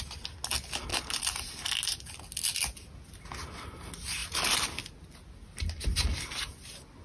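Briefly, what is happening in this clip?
Thin printed collage paper being torn by hand and handled.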